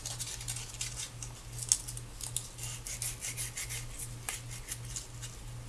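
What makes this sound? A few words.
sandpaper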